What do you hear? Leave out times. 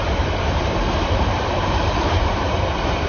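Class 66 diesel locomotive passing close by at speed.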